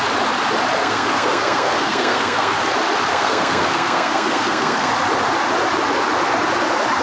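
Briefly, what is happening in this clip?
A hill river, swollen and muddy after overnight rain, rushing steadily over boulders in shallow rapids.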